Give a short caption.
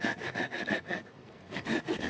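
A hand saw cutting through a bark-covered log, in quick back-and-forth strokes.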